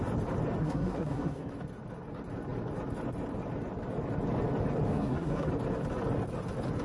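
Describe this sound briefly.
Tractor engine running steadily while towing a John Deere manure spreader in operation, with the rattle of the spreader's apron chain and beaters working the manure load.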